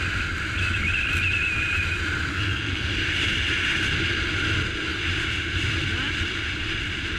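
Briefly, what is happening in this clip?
Wind buffeting a helmet-mounted action camera's microphone while skiing downhill, with the skis hissing and scraping over groomed snow.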